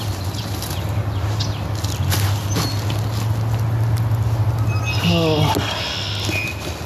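A large oak log round being pushed and rolled upright by hand, with light knocks and scrapes of wood and a short strained vocal grunt about five seconds in, over a steady low hum.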